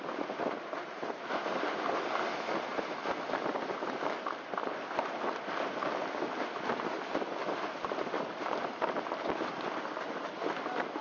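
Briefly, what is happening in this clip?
Strong wind buffeting the microphone on a fishing boat in rough seas: a loud, steady rush with dense crackling.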